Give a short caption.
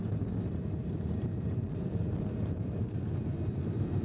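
Steady low rumble inside an airliner's cabin as it rolls at speed down the runway: jet engine noise and the wheels running on the tarmac, heard through the cabin wall.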